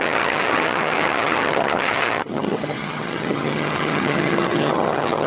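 Wind buffeting the microphone on a moving motorcycle, mixed with road noise. About two and a half seconds in it drops suddenly to a quieter, lower rush.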